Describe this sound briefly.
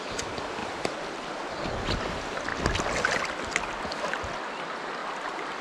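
River current flowing and rippling around a wading angler, a steady rush of water. A few sharp knocks and clicks cut through it.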